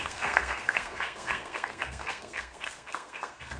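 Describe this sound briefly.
Audience applauding.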